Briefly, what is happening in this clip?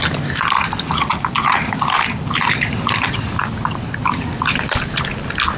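Doberman chewing and crunching a whole raw, feathered chicken.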